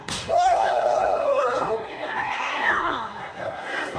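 An open-hand chop smacks across a wrestler's bare chest, and spectators answer with a long falling "woooo", followed by a second rising-and-falling "woo" about two and a half seconds in.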